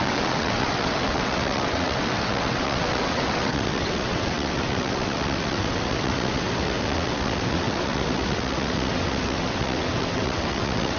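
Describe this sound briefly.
Fast mountain river rushing over rapids.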